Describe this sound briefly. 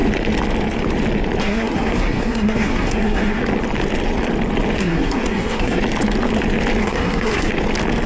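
Mountain bike rolling along a packed-dirt trail: a steady rush of tyre and wind noise, with many small clicks and rattles throughout.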